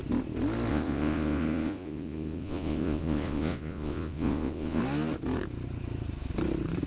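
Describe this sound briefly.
Yamaha YFZ450R quad's single-cylinder four-stroke engine revving up and down as it is ridden.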